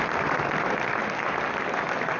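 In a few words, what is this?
audience applause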